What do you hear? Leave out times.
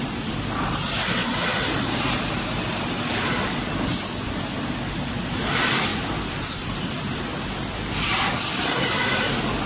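EPE foam hot air laminating machine running with a steady hum.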